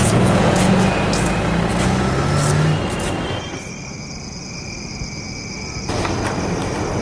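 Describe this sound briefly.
Car engines and traffic noise in a parking lot.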